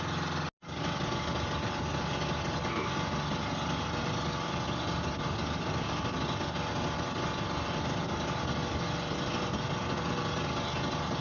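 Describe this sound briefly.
Engine of a motorized outrigger boat (bangka) running steadily under way.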